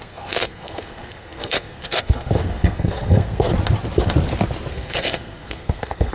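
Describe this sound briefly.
Knife cutting around the top of a whole pumpkin to take off a lid.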